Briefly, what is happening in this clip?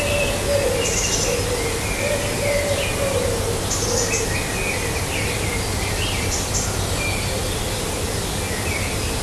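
Dawn chorus: several birds singing and calling at once, with overlapping high chirps and short trills throughout.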